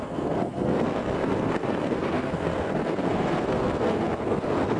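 Airflow rushing over the onboard camera's microphone on a Multiplex EasyStar RC plane in flight: a loud, steady rush of wind.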